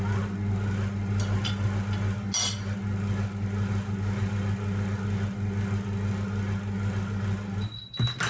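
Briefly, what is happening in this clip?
Monsieur Cuisine food processor's motor running at speed 3, blending a thick feta and cream-cheese spread.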